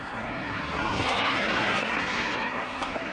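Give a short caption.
A vehicle passing close by on the road.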